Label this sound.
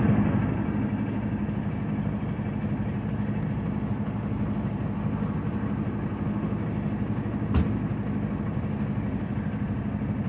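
truck engine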